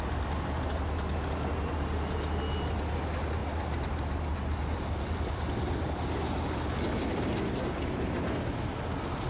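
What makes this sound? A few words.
locomotive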